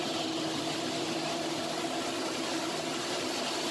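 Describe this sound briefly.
Steady machinery drone in an industrial work area: a constant noise with a low hum.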